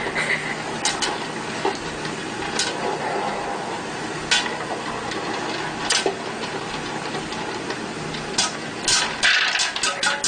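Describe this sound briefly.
Electric popcorn popper with a clear dome lid running, a steady sizzling hiss with kernels popping one at a time.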